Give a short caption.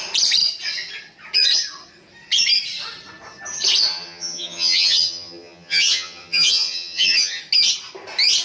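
Lovebird chirping and singing in quick runs of short, high chirps and sweeping notes.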